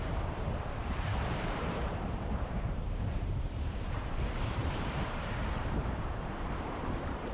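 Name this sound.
ocean waves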